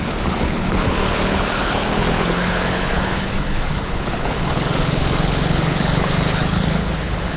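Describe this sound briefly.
City street traffic with engines running and vehicles moving past.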